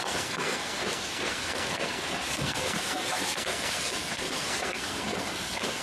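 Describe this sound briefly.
Goats pulling hay from a metal hay rack and chewing it: irregular dry rustling and crunching of hay.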